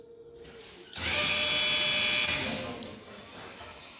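A dump trailer's electric hydraulic pump runs briefly, a steady motor whine with several tones. It starts about a second in and cuts off sharply about a second and a half later.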